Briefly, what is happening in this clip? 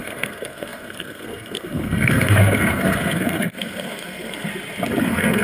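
Scuba regulator breathing heard underwater.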